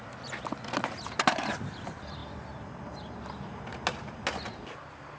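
RipStik caster board rolling on a concrete sidewalk: a steady low rumble of its small wheels, broken by several sharp clacks.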